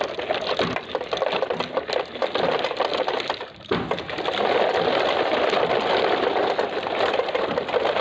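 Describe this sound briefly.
Hard plastic wheels of toy dump trucks rolling over rough, gritty concrete: a dense, continuous crackling and grinding.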